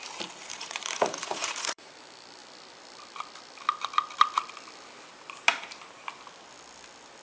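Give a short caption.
Clear plastic packaging crinkling and rustling as parts are handled, with scattered sharp clicks and knocks.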